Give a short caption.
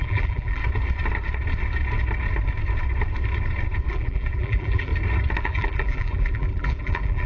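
Wind rumble on a camera microphone and the rattle of an off-road wheelchair rolling down a rough dirt and gravel track: a steady low rumble with many small knocks and clatters.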